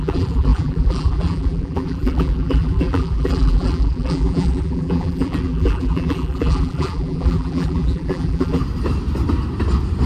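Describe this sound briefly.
Freight train of covered hopper cars and tank cars rolling past at close range: a steady heavy rumble of steel wheels on rail, with a running patter of clicks as the wheels cross the rail joints.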